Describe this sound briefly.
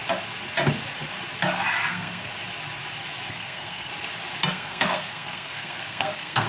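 Whole young fava bean pods frying in olive oil in a frying pan, sizzling steadily, while a spoon stirs them and scrapes against the pan in short irregular strokes.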